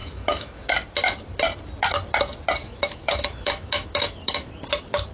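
Metal spoon tapping and scraping against a small glass bowl, a quick irregular run of clinks about four a second, as chopped red onion and garlic are knocked out into a bowl of marinade.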